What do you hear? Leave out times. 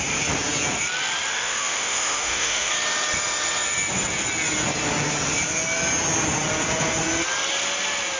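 Handheld electric power tool running hard on metal clamped in a bench vise. Its motor pitch sags and recovers again and again as it is pushed into the work and eased off.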